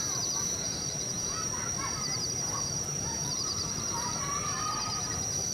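Natural outdoor ambience with birds calling in short twittering phrases, over a steady high-pitched drone and repeated rapid chirping trills.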